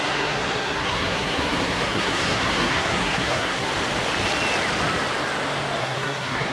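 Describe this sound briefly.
Ocean surf washing up the beach.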